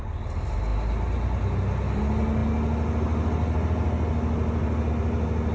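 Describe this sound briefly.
Detroit Diesel Series 60 inline-six turbo diesel of a 1996 Pierce Quantum fire pumper running, heard from inside the cab.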